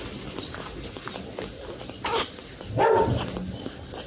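Newborn Labrador puppy whimpering while nursing: a few short cries, the loudest about three seconds in.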